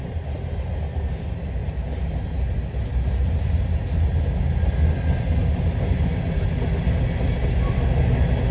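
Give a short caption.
Covered hopper cars of a Canadian National freight train rolling past.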